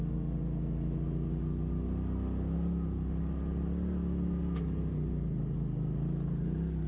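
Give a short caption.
Engine of a Polaris RZR Turbo S side-by-side, a turbocharged twin, running steadily at low trail speed, heard from the cab.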